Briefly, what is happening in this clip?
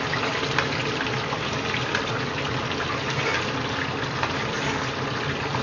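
Whole red snapper deep-frying in a wok of hot oil: steady sizzling and bubbling with small crackles, as hot oil is ladled over the fish.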